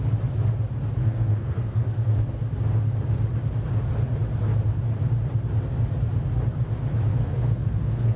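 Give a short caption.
Lake ferry under way, heard from the open deck: a steady low drone of the engine, with wind buffeting the microphone and the wash of the water.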